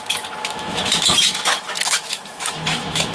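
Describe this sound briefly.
Latex twisting balloon squeaking and rubbing as it is twisted and squeezed into a balloon dog: a dense run of short squeaks and crackles with brief pauses.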